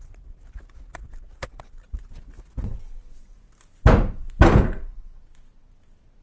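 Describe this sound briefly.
Aluminium crankcase halves and crankshaft of a 50cc pit-bike engine knocking and clinking on a wooden workbench while the crankshaft is worked out of the case.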